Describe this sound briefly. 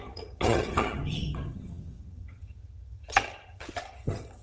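An electric chain hoist's motor whines steadily.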